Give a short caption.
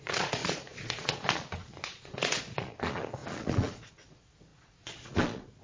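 Clear plastic comforter bag crinkling and the bedding inside rustling as it is handled and pressed down, in a series of short irregular rustles with soft thumps.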